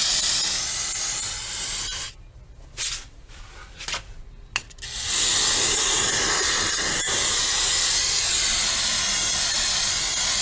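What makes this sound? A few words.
aerosol spray can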